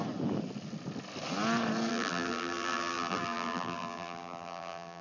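Engine and propeller of a large radio-controlled aerobatic model airplane in flight. Its pitch sweeps up about one and a half seconds in and then holds steady at high power, fading toward the end as the plane moves off.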